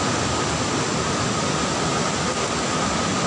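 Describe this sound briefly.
Rocky forest river rushing over rapids: a steady, even roar of water that does not change.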